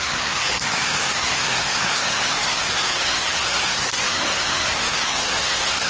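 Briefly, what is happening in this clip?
Steady rain falling in a forest.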